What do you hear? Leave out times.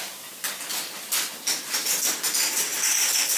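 K'Nex fruit machine's plastic mechanism clicking and clattering as it pays out a win of eight balls.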